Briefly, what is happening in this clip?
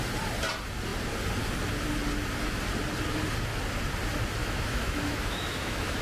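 Heavy rain pouring steadily, with a deep rumble underneath.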